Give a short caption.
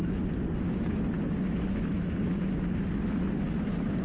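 Wind buffeting the camera microphone, along with tyre rumble on a gravel track.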